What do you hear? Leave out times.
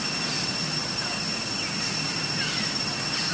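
Outdoor ambience: a steady, high, thin insect drone over a low background rumble.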